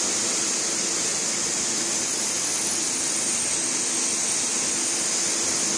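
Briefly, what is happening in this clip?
Steady mechanical hum and hiss of a Jakob Müller RAM 500 tape measuring and rolling machine running in a textile factory.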